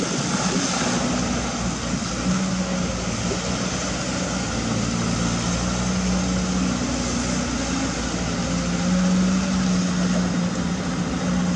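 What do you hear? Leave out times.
Caterpillar 320D2 GC excavator's diesel engine running steadily under load as it digs and swings.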